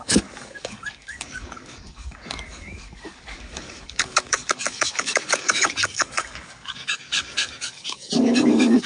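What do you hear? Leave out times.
Papillon puppies and small dogs at play.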